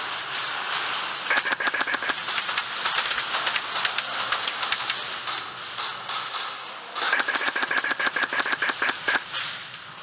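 Airsoft rifle firing long full-auto bursts: two runs of rapid, even clicks with a high whine. The first starts about one and a half seconds in and lasts several seconds. The second, shorter one comes about seven seconds in.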